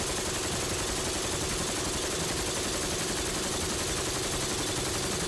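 RPK light machine gun firing one long, unbroken full-auto burst of 7.62×39 mm from a drum magazine, about eleven shots a second, as part of a 1000-round sustained-fire test.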